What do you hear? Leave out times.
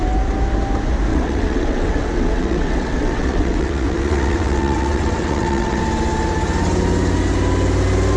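Ural army truck driving off-road.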